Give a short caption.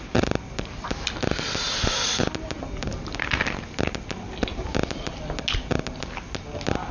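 Fingers scraping and pressing rice together on a banana leaf: many irregular sharp clicks and crackles from the leaf.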